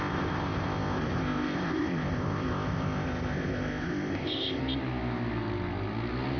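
Bajaj Pulsar N150's single-cylinder engine accelerating hard from a standstill, revs climbing and dropping back at each upshift, with wind rushing past. A little past halfway it cuts to a TVS Apache RTR 160 4V's single-cylinder engine, also pulling hard through the gears.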